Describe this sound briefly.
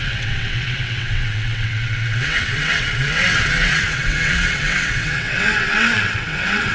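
Polaris SKS 700 snowmobile's two-stroke twin engine revving up and down again and again under the throttle, the pitch rising and falling many times.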